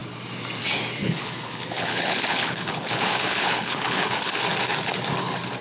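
Soft, irregular rustling and crinkling of gloved hands working close to the microphone, busier from about two seconds in.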